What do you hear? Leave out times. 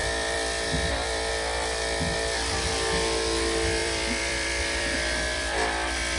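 Electric dog clippers fitted with a #7 blade running with a steady buzz while clipping a small dog's coat.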